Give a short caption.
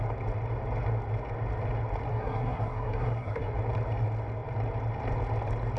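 Bicycle riding on a wet paved path, heard through a handlebar-mounted action camera: a steady loud low rumble of wind and road vibration with tyre noise, and scattered small clicks and knocks from bumps in the path.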